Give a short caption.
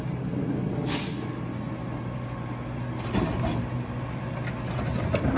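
Mack LR rear-loader garbage truck's diesel engine idling steadily.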